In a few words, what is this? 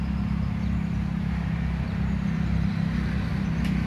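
engine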